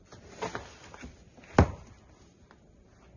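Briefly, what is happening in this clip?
A cat digging at and pushing into a corrugated cardboard scratcher: faint scratching and rustling on the cardboard, with a few knocks.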